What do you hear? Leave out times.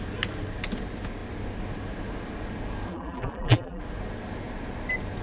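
Sanyo commercial microwave oven being loaded and started.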